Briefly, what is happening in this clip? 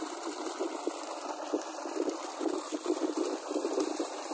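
Water pumped up by a 3 HP submersible borewell pump, flowing steadily out of the pipe with irregular splashing.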